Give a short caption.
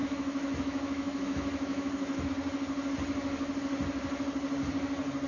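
Escalator step-cleaning machine running on the moving escalator steps: a steady, loud machine hum at one constant pitch over a rushing noise.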